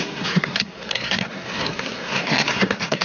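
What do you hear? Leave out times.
Honeybees buzzing around the open nuc hives, mixed with irregular rustles and clicks as a cardboard queen shipping box and a plastic queen cage are handled.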